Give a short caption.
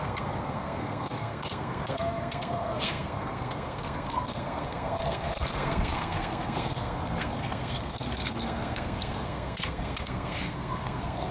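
A dog chewing a plush squeaky toy, squeezing out short squeaks again and again.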